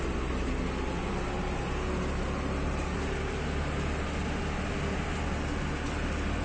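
Bus engine and road noise heard from inside the passenger cabin while driving: a steady low drone with no sudden changes.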